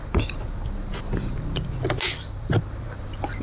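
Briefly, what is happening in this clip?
Close-miked eating and drinking sounds: chewing, wet mouth clicks and swallowing, with gulps of water from a plastic bottle.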